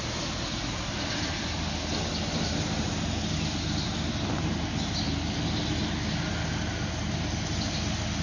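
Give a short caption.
Steady outdoor street ambience: a low rumble with an even hiss.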